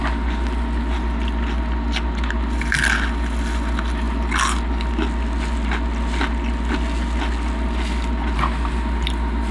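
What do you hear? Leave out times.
Chewing a jalapeño stuffed with cream cheese and hard rolled Takis tortilla chips: repeated crunches and crackles as the chips break.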